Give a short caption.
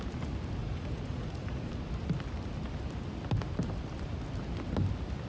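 Steady rain hiss with a handful of sharp, close drop taps.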